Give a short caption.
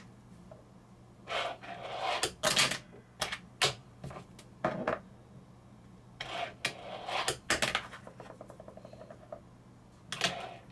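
Fingerboard ridden on a desktop.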